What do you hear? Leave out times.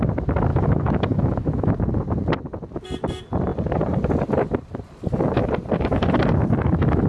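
Wind buffeting the microphone.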